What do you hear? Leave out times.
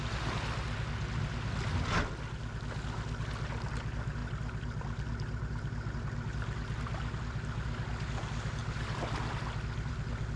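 Steady low hum of the tow vehicle's engine idling under small waves washing on the beach.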